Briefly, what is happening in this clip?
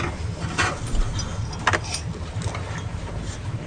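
Irregular sharp metallic clinks of hand tools and hardware on a bolt as the downpipe bracket is fastened under the car, over a steady low hum.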